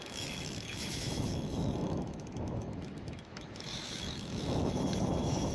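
Fishing reel being cranked with a light, fast mechanical clicking as line is wound in, over gusting wind rumble on the microphone.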